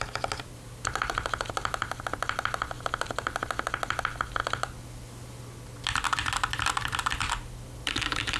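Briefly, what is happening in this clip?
Typing on a KN2.10² 60% custom mechanical keyboard with lubed and filmed Gateron Milky Yellow linear switches, GMK keycaps and an aluminium half-plate.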